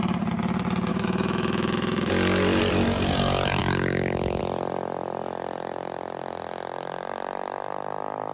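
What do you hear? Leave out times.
Small minibike engine running hard.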